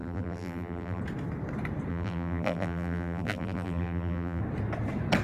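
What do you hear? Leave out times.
Skateboard wheels rolling on concrete in a steady low rumble, with a few sharp clacks of boards and wheels.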